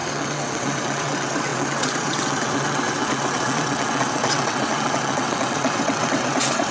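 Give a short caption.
Model steam beam engine running: a steady, fast mechanical clatter from its brass works.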